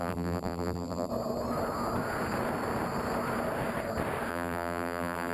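DeadCat quadcopter's electric motors and propellers running steadily in flight, a humming tone over a rush of wind on the onboard camera's microphone.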